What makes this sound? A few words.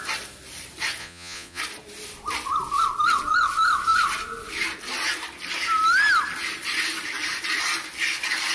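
cow milking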